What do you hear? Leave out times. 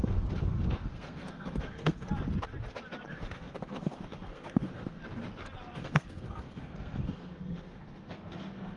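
Football play on artificial turf: running footsteps and the thuds of a ball being kicked.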